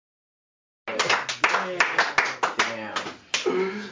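Silence for about a second, then a small crowd clapping in scattered, uneven claps over overlapping talk, in a small room.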